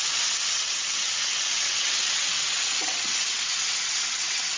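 Ribeye steak sizzling on a hot iron sizzling platter as peppercorn butter sauce is poured onto it: a loud, steady hiss.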